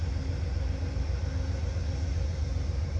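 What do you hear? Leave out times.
Amtrak GE Genesis diesel-electric locomotive standing at idle, a steady low rumble with a faint hum.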